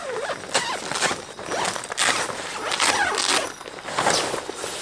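Nylon fabric of an A-frame tent's front door panel rustling and swishing in a series of irregular strokes as it is pulled open and rolled back.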